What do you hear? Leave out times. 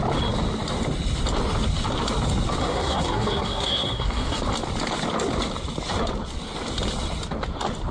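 Enduro mountain bike descending a dirt and leaf-covered forest trail at speed: tyres rolling over the ground with a steady noisy rush, and the bike rattling and clicking over bumps.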